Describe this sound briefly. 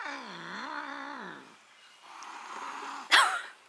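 A cat growling in a long, wavering yowl that falls in pitch, with hissing.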